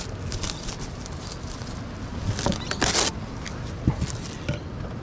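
Steady patter of heavy rain, with a few small knocks and clicks and a short louder rustle about three seconds in.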